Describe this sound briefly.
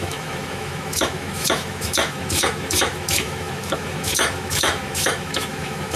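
Kitchen knife cutting through onion onto a plastic cutting board.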